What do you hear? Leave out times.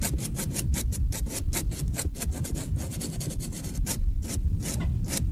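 A paintbrush scrubbing quickly back and forth over a 2 mm card model platform surface, wiping off wet pastel-chalk weathering.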